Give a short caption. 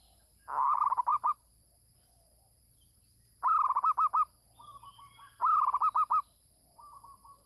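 Zebra dove (merbuk) cooing.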